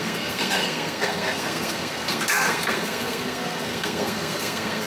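Knife cutting sausage on a cutting board and metal serving tongs clicking, a handful of short sharp clinks over a steady background hum.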